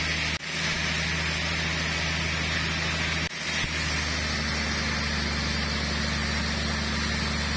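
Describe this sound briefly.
Band sawmill running steadily as it slabs a trembesi (rain tree) log: a low, even machine drone under the hiss of the blade cutting the wood, with a few very short dips.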